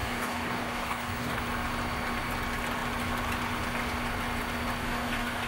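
Model freight train rolling past, the cars' wheels making faint, irregular clicking over the track, with a steady low hum underneath.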